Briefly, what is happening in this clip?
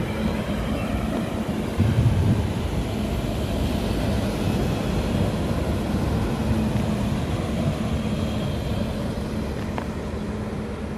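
Class 642 Desiro diesel multiple unit running past on the station track, its diesel engines giving a steady drone over the rumble of wheels on the rails.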